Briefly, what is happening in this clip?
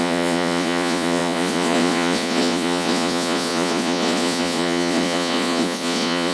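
Femaksan FEMAX2800 fertilizer packing machine running with a steady, dense noise as a bag clamped under its hopper spout is filled.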